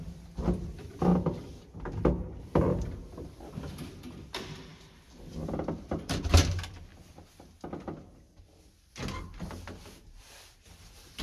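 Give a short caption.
Doors of an old Wertheim passenger lift with a wooden cabin being worked: a series of clunks, knocks and latch clicks.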